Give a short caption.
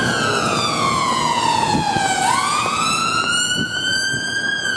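Ambulance siren on a slow wail.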